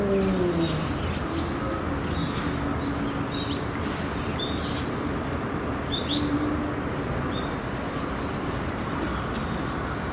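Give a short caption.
Tibetan wolves (Canis lupus chanco) howling.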